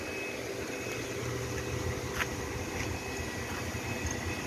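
Steady machinery hum with a few held tones, over an uneven low rumble of wind on the microphone; a faint click about two and a half seconds in.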